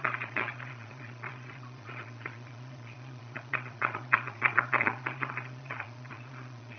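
Oracle cards being handled: quick runs of soft clicks and flicks, one near the start and a busier one about three and a half to four and a half seconds in, over a steady low hum.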